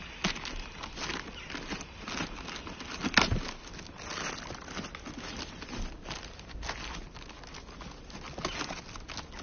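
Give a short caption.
Plastic wrapping and tape on a parcel crinkling and tearing as hands pick at them: faint, irregular crackles and rustles.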